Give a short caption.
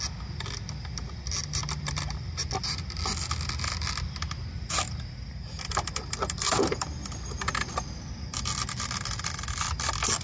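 Plastic clicking and scraping as a part is worked free from a fuel pump module's plastic housing by hand.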